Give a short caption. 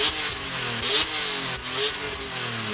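BMW M3 E46's naturally aspirated 3.2-litre straight-six free-revved through its quad exhaust with the car standing still.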